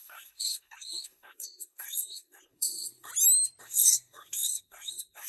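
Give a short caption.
Guinea pig wheeking.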